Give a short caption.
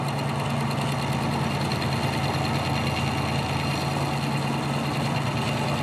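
Metal lathe running with a steady hum while a lathe tool takes a turning cut along a steel gear shaft.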